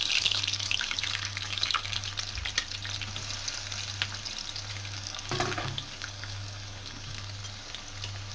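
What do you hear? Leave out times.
Sliced onions hitting hot mustard oil in a kadhai and frying.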